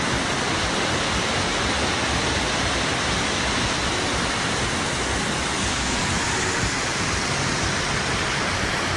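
Small waterfall on a spring-fed creek, water cascading over mossy rocks close to the microphone: a loud, steady rushing noise.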